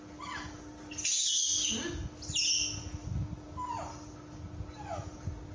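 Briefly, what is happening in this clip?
Baby monkey crying: short whimpering cries that fall in pitch.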